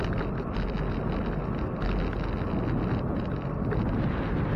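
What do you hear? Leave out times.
Wind buffeting the microphone of a camera on a moving bicycle, over a steady rumble of tyres rolling on pavement.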